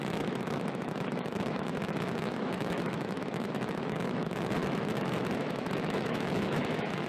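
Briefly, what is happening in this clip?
Mascletà.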